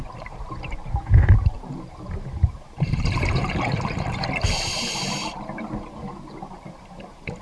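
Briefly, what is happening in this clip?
Scuba diver's regulator breathing underwater.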